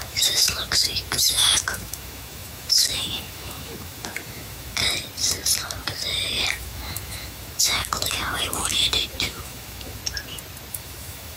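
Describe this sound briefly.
A child whispering faintly in short breathy phrases, with a few small clicks.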